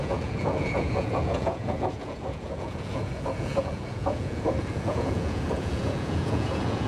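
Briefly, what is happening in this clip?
ER2K electric multiple unit moving past and pulling away, with the running rumble and its wheels clattering over the rail joints.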